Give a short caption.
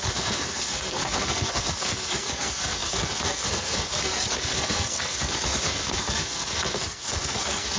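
Air-filled plastic bag shaken hard, its thin film crinkling and crackling continuously while the eggplant pieces and potato starch inside tumble against it.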